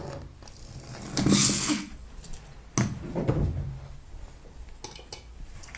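Small plastic toy scooter's geared drive whirring as it is pushed along the table and let go to roll off on its own. There are a few short bursts, the loudest about one and a half seconds in.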